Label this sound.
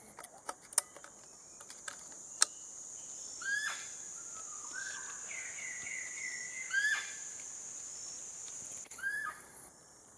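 rifle shot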